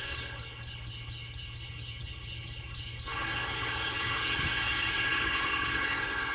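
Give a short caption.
Train horn sounding several notes at once in held blasts.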